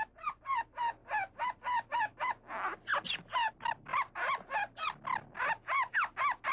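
An animal calling in a rapid, unbroken series of short harsh calls, about three or four a second, each bending up and down in pitch. The calls grow louder in the second half.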